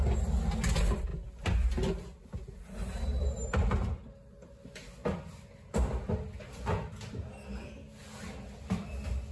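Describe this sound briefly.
A passenger coach's interior door being pushed open and closed, with repeated clicks and knocks from the latch, handle and door frame.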